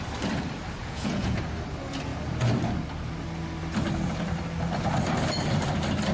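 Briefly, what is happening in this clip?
Compressed-natural-gas engine of an AutoCar ACX garbage truck running as the truck works and pulls forward.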